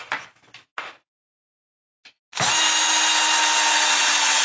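A Bosch cordless drill-driver runs steadily with a motor whine, driving a small M3 button-head screw into a plastic RC car chassis. It starts a little over halfway through, after a few light clicks of parts being handled.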